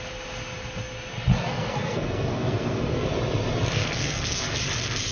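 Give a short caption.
Vacuum cleaner running steadily while it sucks up tinsel garland through its nozzle.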